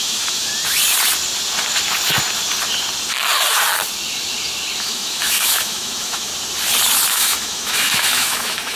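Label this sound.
tape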